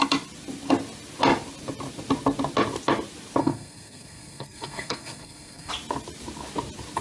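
Cross-head screwdriver fastening the screws of a Yale HSA 3500 alarm siren's plastic cover, with handling of the case. It gives irregular clicks and knocks of tool on plastic, the loudest about one and a half seconds in, then lighter scattered ticking.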